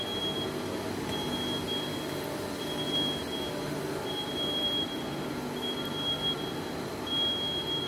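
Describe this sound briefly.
Cable-factory production machinery running with a steady mechanical din.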